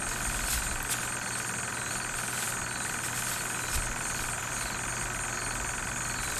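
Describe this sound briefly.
Wind buffeting the microphone in uneven low rumbles over a steady low hum.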